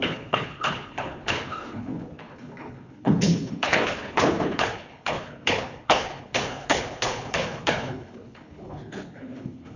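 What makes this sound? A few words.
hammer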